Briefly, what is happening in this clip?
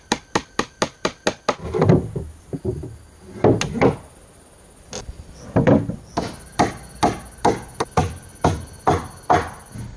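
A hand tool striking wooden boards and beams.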